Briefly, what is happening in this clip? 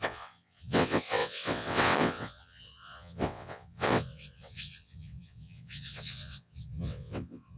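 Stones and gravel knocking and scraping as they are dug through and handled, in irregular clicks and short scrapes, with low rumbling bumps from the phone being moved about.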